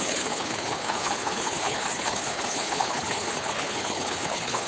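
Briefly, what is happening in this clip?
Steady rain falling on foliage, sheds and roofs, with scattered drops striking close by.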